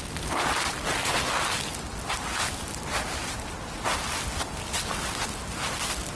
Sound effects > Human sounds and actions
Walking barefoot on thick artificial grass in a small suburban backyard. Some faint suburban ambience (birds etc) can be heard in the background.